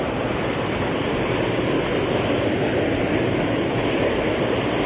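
Steady rushing noise of river water pouring over a low weir, growing a little louder about two seconds in.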